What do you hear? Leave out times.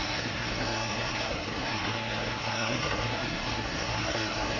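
SEPTA Silverliner V electric multiple-unit commuter train slowing as it pulls into the station: a steady whine of several held tones from its traction and onboard equipment over a low rumble.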